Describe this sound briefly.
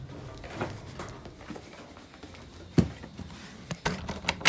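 Footsteps going down a staircase.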